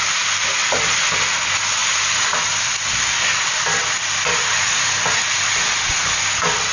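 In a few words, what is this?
frying meat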